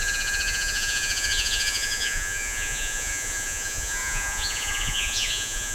Cruz das Almas, BA, Brasil - Eucalipto Frente a Casa
Captação feita com base da disciplina de Som da Docente Marina Mapurunga, professora da Universidade Federal do Recôncavo da Bahia, Campus Centro de Artes Humanidades e Letras. Curso Cinema & Audiovisual. CAPTAÇÃO FOI FEITA COM UM PCM DR 50. Captação Feita em Frente a uma residencia comum localizada dentro do campus. EM CRUZ DAS ALMAS-BAHIA.
8 March 2014, 09:50